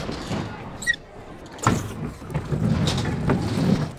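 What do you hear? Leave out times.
BMX bike riding on concrete: tyres rolling with a steady rumble, and several sharp knocks and thuds as the wheels land and hit ramp edges.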